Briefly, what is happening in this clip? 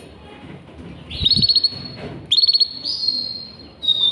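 Domestic canary singing.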